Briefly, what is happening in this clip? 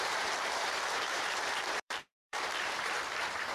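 A large audience applauding steadily, a dense patter of many hands clapping at once.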